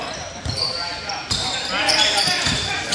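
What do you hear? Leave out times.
Basketball game in a large, echoing gym hall: a basketball bouncing on the wooden court amid the calls and shouts of players and spectators.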